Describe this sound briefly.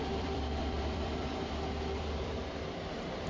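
Boxer Alutig 200 AC/DC inverter welder running, a steady machine hum with a low drone and a faint constant tone over a hiss.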